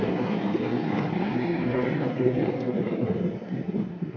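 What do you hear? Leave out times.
Tractor engine running hard with the cab rattling, heard from inside the cab while driving fast across a harvested field at about 21 mph.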